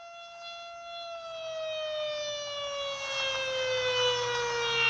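Outdoor tornado warning siren wailing: one steady tone that holds, then slowly falls in pitch, growing louder throughout, over a low steady hum.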